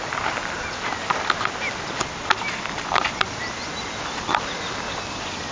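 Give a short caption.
Footsteps on rough outdoor ground.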